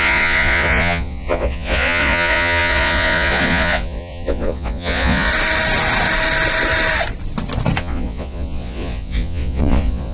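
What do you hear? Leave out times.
Cordless drill-driver backing out the cover screws of a one-wheel scooter's hub motor.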